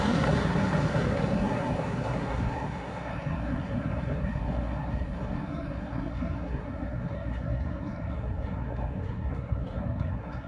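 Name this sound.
passenger train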